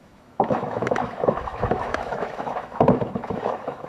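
Water sloshing and splashing in a plastic foot basin of soapy water. It starts suddenly about half a second in and has a few sharper splashes, the loudest about three seconds in.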